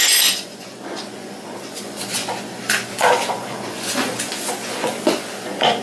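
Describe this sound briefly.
Metal engine parts clinking and clanking as the camshaft and its holders are handled and lifted out of a Honda 2.4 engine's cylinder head.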